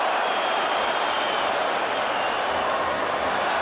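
Stadium crowd noise: a steady hum of a large football crowd. A faint high whistle sits over it from about half a second to one and a half seconds in.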